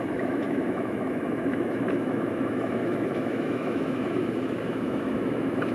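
Intermodal freight train of container and trailer wagons rolling past, a steady rumble of wheels on rails with a few faint clicks.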